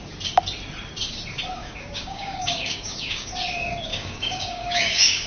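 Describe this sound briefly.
Small finches chirping and twittering in a busy aviary.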